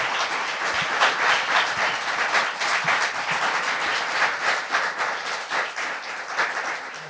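Audience applauding, many hands clapping in a dense, steady patter that eases slightly in the second half.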